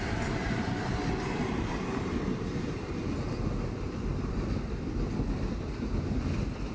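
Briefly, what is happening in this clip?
Covered freight wagons rolling past, their steel wheels clattering over the rail joints in a steady rumble.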